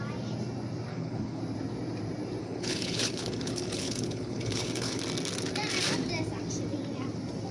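Plastic packaging crinkling close to the microphone: a run of crackling from about three seconds in to about six seconds in, over a steady low hum.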